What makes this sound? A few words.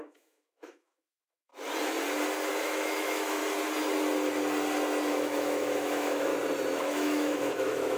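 power tool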